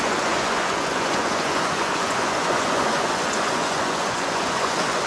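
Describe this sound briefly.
Shallow river rapids rushing steadily over rocks, a continuous even hiss of fast-flowing water.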